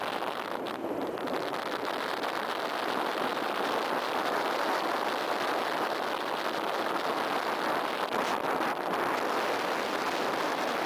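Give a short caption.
Sled speeding downhill over packed snow at about 50 km/h: a steady rushing of runners on the snow, with wind buffeting the microphone.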